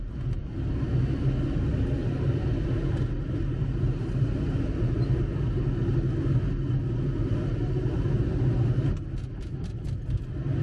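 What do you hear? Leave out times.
Steady low rumble of a car's engine and tyres on the road, heard from inside the cabin while driving.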